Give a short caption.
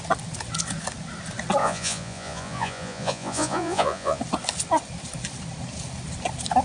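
Seven-month-old hen clucking quietly now and then, with faint clicks as she pecks at a piece of cauliflower.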